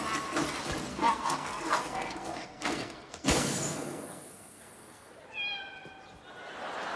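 A clown's wordless vocal sounds, then a single sharp thud with a short ring a little before the middle. A brief high, pitched cry follows, and near the end an audience laughs.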